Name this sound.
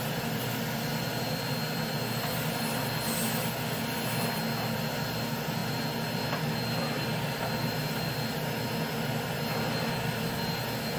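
carpet extractor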